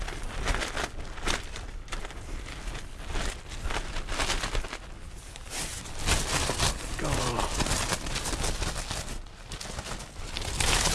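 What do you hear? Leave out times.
Very strong wind buffeting a tent, the fabric flapping and snapping in irregular sharp cracks over a constant rumble of wind on the microphone.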